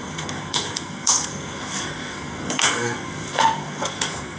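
Wire whisk and spoon clicking and tapping against a metal saucepan while thick, custard-like wax and olive oil cream is mixed: about five separate sharp taps, the loudest about a second in.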